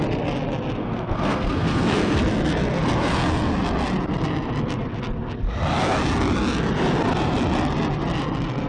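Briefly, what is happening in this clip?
BM-30 Smerch multiple rocket launchers firing 300 mm rockets in rapid succession: a loud, continuous rushing roar of rocket motors.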